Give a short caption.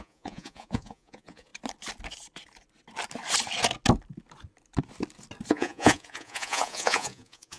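Cardboard trading-card box being torn open and pulled apart by hand, with crinkling packs and cardboard scraping in irregular bursts of rustling and clicks.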